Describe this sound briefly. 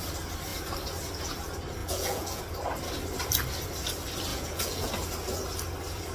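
Close-miked wet chewing and mouth sounds of someone eating rice and curry by hand, with scattered small clicks and smacks, over a steady low hum.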